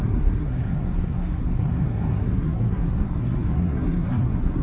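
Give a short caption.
Steady cabin noise of an airliner in flight, heard from a window seat: jet engines and rushing air.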